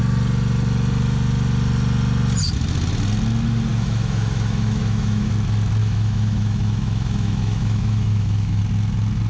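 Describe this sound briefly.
Riding lawn mower engine running steadily under load while cutting thick, tall grass.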